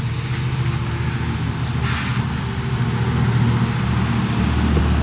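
Steady low mechanical hum that grows stronger near the end, with a short rush of noise about one and a half seconds in and a few faint high squeaks.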